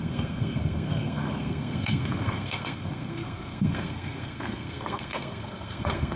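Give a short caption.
Knife cutting a cauliflower into florets on a wooden chopping board: irregular sharp cracks and taps as the blade snaps through the stalks and knocks the board, about eight in all.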